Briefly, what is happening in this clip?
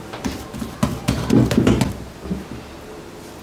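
A few light knocks and clinks of a small two-handled metal bowl being moved on a wooden board and a brush lifted out of it.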